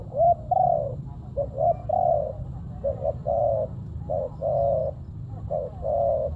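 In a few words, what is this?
dove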